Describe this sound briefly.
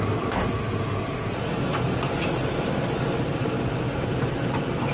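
Rice being stir-fried with a wooden spatula in a nonstick pan.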